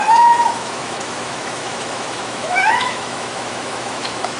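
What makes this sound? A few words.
cat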